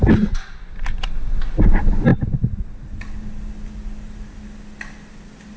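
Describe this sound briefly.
Paintball markers firing: scattered sharp pops.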